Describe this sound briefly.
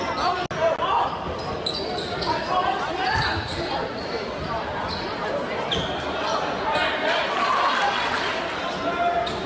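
A basketball bouncing on a hardwood gym court amid the voices of players and spectators, echoing in a large gymnasium.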